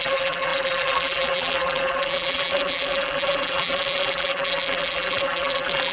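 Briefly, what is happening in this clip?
Electric motor and propeller of an enRoute e-Lightning RC plane in flight, a steady high whine held at one pitch, picked up by a camera on the plane. Rushing wind noise over the microphone runs underneath.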